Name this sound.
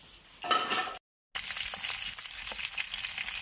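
frying pan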